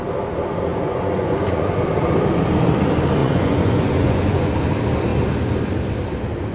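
Class 143 Pacer two-car diesel railbus running along the platform: the engine and wheels rumble louder as it passes close by, loudest about halfway through, then fade as it draws away.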